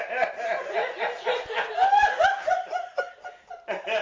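A group of people laughing at a punchline, many overlapping 'ha-ha' voices, briefly dipping near the end and then thinning out.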